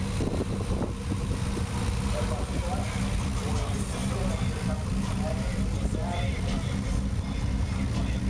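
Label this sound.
car engine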